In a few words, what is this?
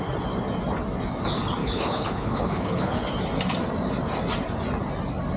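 bird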